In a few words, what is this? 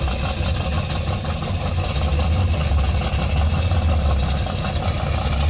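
car engine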